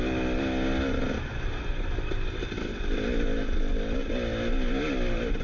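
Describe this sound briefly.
Dirt bike engine under way, revving up and dropping back again and again as the throttle is opened and closed, with short lulls between pulls.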